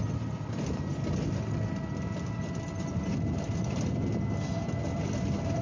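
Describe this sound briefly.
Rumbling road and wind noise from riding in an open-sided rickshaw.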